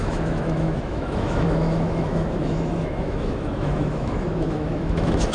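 Steady background noise of a busy walkway with a low rumble, over which a low voice drones in held notes. A few short clicks come about five seconds in.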